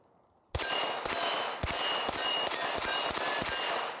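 A Staccato P 9mm 2011 pistol fired in a quick string at a Texas Star steel target, starting about three-quarters of a second in. Each hit on a plate rings out with a metallic clang. Six shots for five plates: one shot missed.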